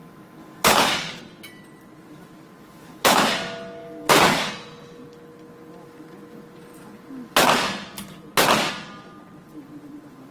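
Five centerfire pistol shots at irregular intervals from several shooters firing precision series, with two pairs about a second apart. Each is a sharp crack with a short echoing tail in an indoor range hall.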